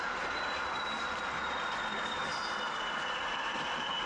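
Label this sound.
model locomotive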